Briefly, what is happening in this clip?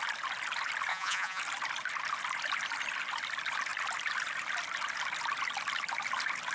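Small stream flowing steadily, a continuous gentle babble of running water with fine trickling detail.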